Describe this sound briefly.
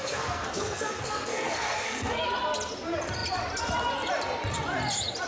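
Basketball bouncing on a hardwood court during live play, with voices of players and spectators in a large sports hall.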